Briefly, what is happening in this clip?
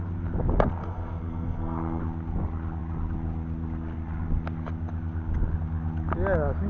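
Light aircraft's piston engine and propeller running steadily at low taxiing power, a constant drone.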